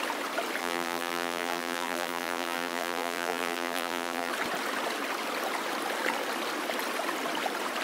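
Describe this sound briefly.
Shallow river water running steadily over stones and boulders.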